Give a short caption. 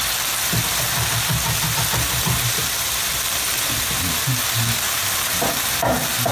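Cod fillets, cherry tomatoes and olives sizzling steadily in olive oil in a frying pan. Scattered sharp knocks of a kitchen knife chopping parsley on a wooden cutting board cut through the sizzle.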